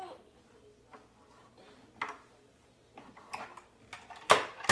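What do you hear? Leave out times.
Plastic toy tractor banged and knocked against a wooden cabinet top. A few scattered sharp knocks come first.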